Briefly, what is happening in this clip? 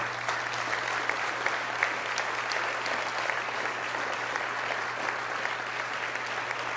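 Audience applauding.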